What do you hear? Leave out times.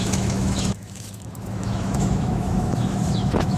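Outdoor ambience with a steady low hum and a few faint high chirps.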